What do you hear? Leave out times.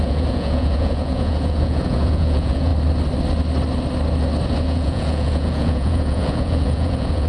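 Griffon 12000TD hovercraft running on its pad, its engines, lift fans and ducted propellers making a loud steady drone while systems are tested.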